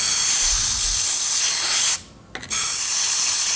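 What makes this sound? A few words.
air blow gun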